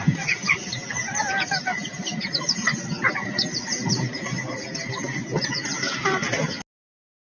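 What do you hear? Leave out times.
Red junglefowl clucking and calling, with many short, high chirps of small birds in the background and a couple of sharp clicks.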